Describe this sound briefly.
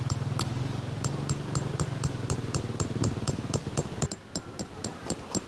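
Tent stake being hammered into the ground.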